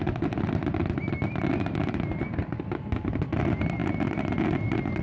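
Fireworks display: a dense, rapid barrage of aerial shells bursting, bangs and crackling overlapping with no gaps. A thin wavering high whistle sounds twice among the bangs.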